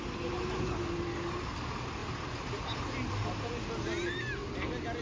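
Tata dump truck driving slowly past at close range, its diesel engine running steadily with tyre noise on the wet gravel road.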